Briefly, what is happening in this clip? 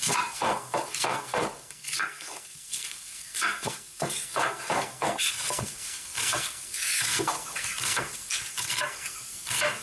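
A large knife chopping a peeled onion on a wooden cutting board, a run of sharp, irregular strikes.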